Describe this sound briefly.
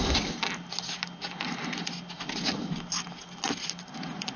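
Hands working at a foam model airplane's fuselage around the landing-gear mounting plate: irregular scraping, rubbing and crinkling handling noises.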